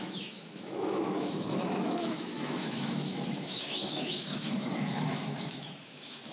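Umbrella cockatoo flapping its wings in uneven rustling bursts while it knocks a small wooden block about on a wooden floor, giving scattered sharp clicks, with a few faint high squeaks.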